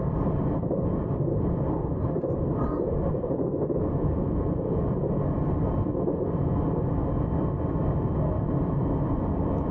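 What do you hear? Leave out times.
Running sound of a JR 681 series electric multiple unit, Toshiba GTO-VVVF controlled, heard from inside motor car KuMoHa 681-505: a dense, even rumble of wheels and running gear as the train moves at a steady pace.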